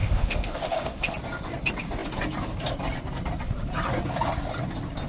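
Bullock cart rattling and clattering as it rolls over rough, muddy ground, with a stream of irregular clicks and knocks over a low rumble.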